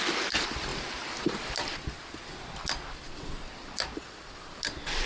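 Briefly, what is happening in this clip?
Shallow creek water running steadily over and through a beaver dam, a rushing riffle, with a scattering of sharp short clicks through it.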